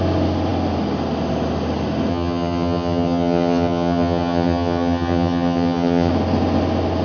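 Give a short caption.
Car engine and tyre noise heard from inside the cabin while driving: a steady low hum over road noise.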